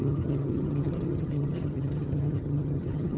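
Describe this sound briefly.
Steady low rumble of a car's engine and road noise, heard from inside the cabin, with faint indistinct voices now and then.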